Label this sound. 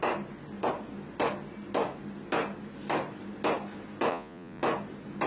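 cricket bat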